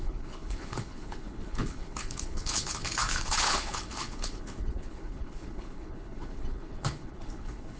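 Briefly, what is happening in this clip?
Trading cards handled by hand: scattered light clicks and taps of card edges, with three longer rustling swishes as cards slide against each other.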